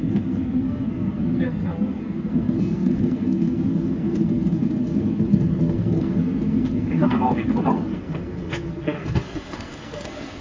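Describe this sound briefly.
Steady low rumble of an airliner's engines and cabin as it taxis after landing, heard from inside the cabin.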